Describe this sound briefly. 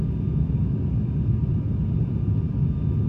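Cabin noise of an ATR 72-600's twin Pratt & Whitney PW127M turboprops on final approach.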